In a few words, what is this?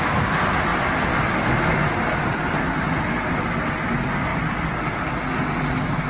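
model train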